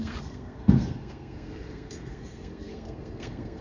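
A metal gate shutting with a single sharp clank about a second in, followed by faint light clicks.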